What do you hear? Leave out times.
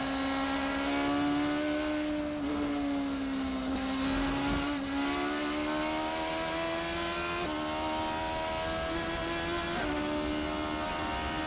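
Radical RXC Spyder V8 race car's engine heard from the cockpit at speed, pulling hard with quick upshifts.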